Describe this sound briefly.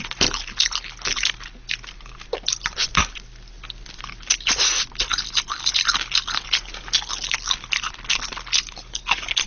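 Close-miked chewing of sauced Korean fried chicken: a long run of crisp crunches from the fried coating, with wet mouth sounds between bites.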